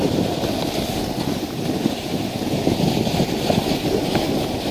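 Dog sled running over packed snow: the runners scrape and rattle steadily, with wind on the microphone.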